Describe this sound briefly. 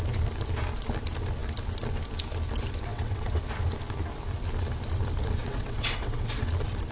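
Wood log fire burning: a steady low rumble of flames with scattered crackles and pops from the logs.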